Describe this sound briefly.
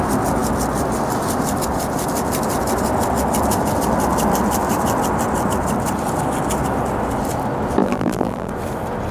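Rub being sprinkled and pressed into a raw brisket by gloved hands.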